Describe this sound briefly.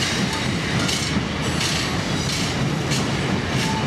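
Amtrak California Zephyr's Superliner passenger cars rolling past on the main line: a steady rumble of wheels on rail.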